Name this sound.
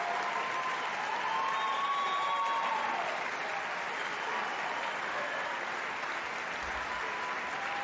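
audience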